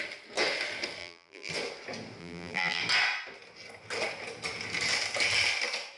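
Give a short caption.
Ice being cracked and broken out of plastic ice-cube trays: a long, irregular run of sharp cracks, crunches and clatters, with plastic rattling.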